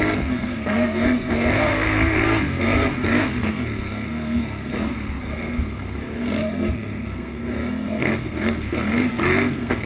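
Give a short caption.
Utility ATV engine revving up and down as it is ridden hard over a rough dirt trail, with frequent rattles and knocks from the bumpy ground.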